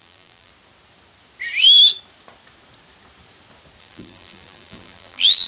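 Two loud rising whistles, about three and a half seconds apart: a stockdog handler's whistled commands to a young border collie working cattle.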